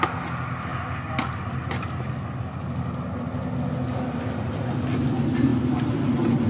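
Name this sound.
engine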